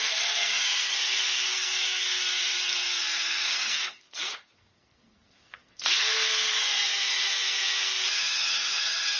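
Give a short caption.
Black & Decker Matrix 20 V cordless drill driving a 1¾-inch hole saw, cutting four holes in turn. Each run starts with a whine whose pitch drops as the saw bites in.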